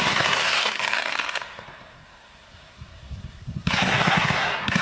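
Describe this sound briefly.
Ponza P7965 160-shot comet firework cake firing in rapid volleys.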